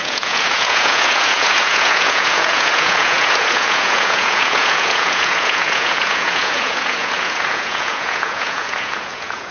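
Audience applauding: dense, steady clapping that starts at once and tapers slightly toward the end.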